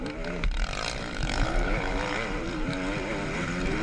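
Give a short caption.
Motocross bike engine revving up and down as it is ridden through corners, pitch rising and falling, with wind rumble on the onboard microphone and occasional knocks and clatter from the bike over the rough track.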